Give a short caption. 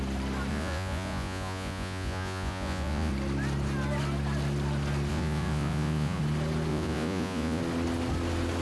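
Outboard motor of an aluminium coaching launch running under way, its pitch stepping up and down a few times as the throttle changes, over wind and water noise.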